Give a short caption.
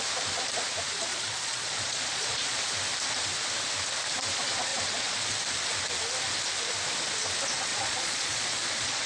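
Heavy rain falling steadily.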